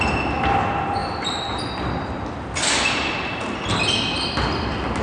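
Basketball game court sounds: sneakers squeaking repeatedly on the gym floor in short high chirps, with a sharp thump about three seconds in.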